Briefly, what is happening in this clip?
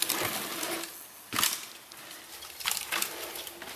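Pivot Mach 5.7 Carbon mountain bike ridden on a leaf-covered dirt trail: tyres rolling and crunching over the ground, with scattered sharp clicks and rattles.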